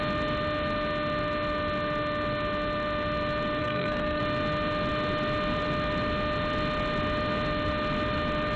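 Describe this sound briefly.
Striker RC plane's electric motor and propeller heard from its onboard camera: a loud, steady whine over rushing air.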